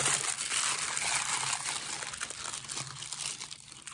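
Patterned paper wrapping being unfolded and handled, crinkling and rustling in quick little crackles that die down near the end.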